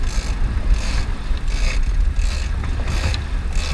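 Big-game fishing reel being cranked under heavy load while gaining line on a hooked giant bluefin tuna: a rasping whir with each turn of the handle, about one and a half turns a second, over a low rumble of boat and water.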